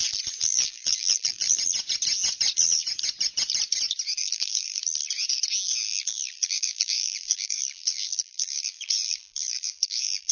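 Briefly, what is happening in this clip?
A crowd of swiftlets calling: a dense, continuous chorus of high, twittering chirps.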